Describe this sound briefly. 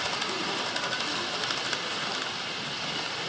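HO-scale model freight train rolling along the layout track: a steady rolling noise with faint clicks.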